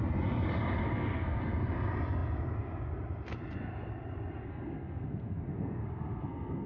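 Jet airliner's engines rumbling as it flies away, the hiss dulling and the sound slowly fading. A brief click about three seconds in.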